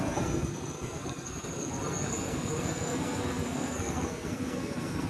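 Boat engine droning steadily under the rush of wind and water, with a faint high whine that slowly rises and falls in pitch.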